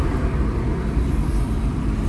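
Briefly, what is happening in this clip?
Moving car.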